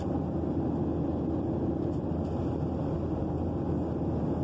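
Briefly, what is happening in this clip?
Steady drone of an airliner cabin in flight: jet engines and rushing air, heaviest in the low range.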